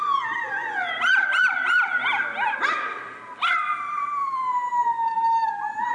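A small white dog howling: wavering, warbling howls in the first half, then one long howl that slowly falls in pitch.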